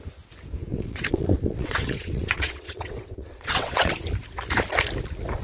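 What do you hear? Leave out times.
Footsteps in trainers squelching through wet mud on a leafy path.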